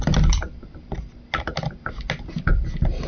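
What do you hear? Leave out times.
Hand hex driver turning screws into an RC truck's plastic chassis and metal chassis brace, with irregular light clicks, ticks and small scrapes from the tool and the parts being handled.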